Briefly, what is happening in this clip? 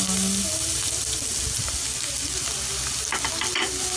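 Sliced red onions sizzling in hot oil in a pot, stirred with a wooden spatula that scrapes and taps against the pan.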